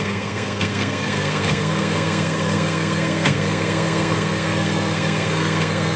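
Countertop blender motor running steadily, its blades churning chickpeas, lemon juice and olive oil into hummus. The motor's tone shifts slightly about one and a half seconds in, and there is a single click near the middle.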